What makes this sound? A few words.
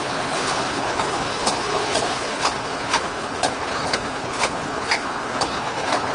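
kitchen utensils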